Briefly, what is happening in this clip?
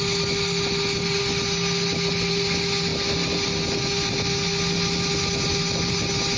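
CNC engraving machine's spindle running steadily while its bit engraves lettering into aluminium composite panel (ACP): a loud, steady whine with several held tones over cutting noise.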